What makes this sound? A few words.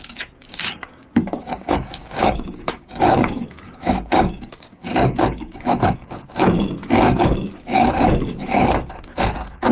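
carving tool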